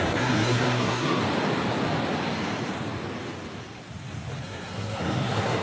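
Ocean surf: waves breaking and washing up a sandy beach, the wash swelling, easing off about three and a half seconds in and building again near the end.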